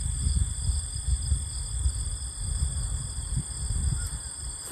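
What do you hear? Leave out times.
Insects chirping in the summer grass.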